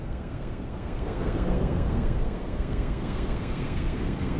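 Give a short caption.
Sea waves breaking and washing onto the beach.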